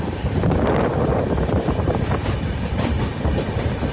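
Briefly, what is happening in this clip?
Indian passenger train running at speed, heard from an open coach door: a steady rushing rumble, with the coach wheels clacking irregularly over the rail joints.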